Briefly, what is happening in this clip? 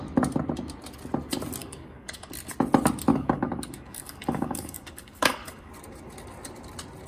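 Clicks and clanks of metal hand tools worked on a cylinder-boring jig clamped to a scooter engine's aluminium crankcase.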